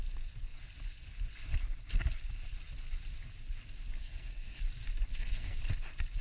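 Mountain bike riding fast down a leaf-covered dirt trail: a steady, fluttering low rumble of wind on the microphone mixed with tyre noise. Sharp knocks come from the bike jolting over bumps about one and a half seconds in and again near the end.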